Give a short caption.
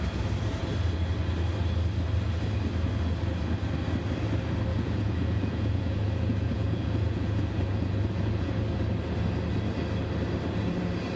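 Freight train of empty tank cars rolling past, a steady heavy rumble with rail and wheel noise.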